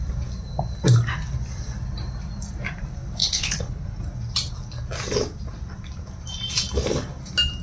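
Close-up eating sounds: chewing, with irregular short clicks and crunches, over a low steady hum.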